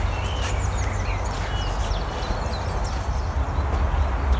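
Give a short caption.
Several small birds chirping and whistling in short, varied notes, over a steady low rumble of wind on the microphone.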